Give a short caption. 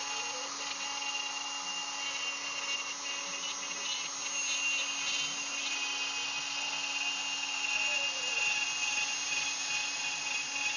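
Hobby CNC router running a 3D carving pass with an eighth-inch ball nose bit.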